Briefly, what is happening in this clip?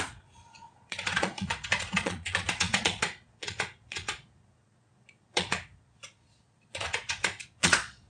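Computer keyboard being typed on in quick runs of keystrokes, with short pauses between the runs.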